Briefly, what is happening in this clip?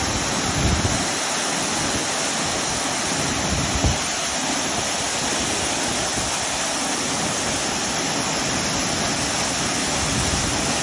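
Multi-tiered mountain waterfall pouring into a rock pool: a steady, dense rush of falling water.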